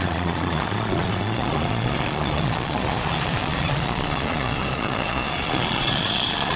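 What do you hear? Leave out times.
Diesel train pulling away: the GM GT22 diesel locomotive's engine runs steadily.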